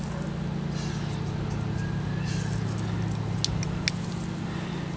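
A few light clicks of the steel pistons and push rods of a Sanden AC compressor tapping against the wobble plate as they are handled and greased, two of them sharp, near the end. Under them runs a steady low hum.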